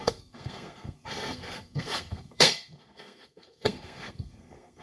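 Plastic lid being fitted onto a round plastic gerbil sand bath: plastic rubbing and scraping against plastic, with several sharp clicks, the loudest a little under three seconds in.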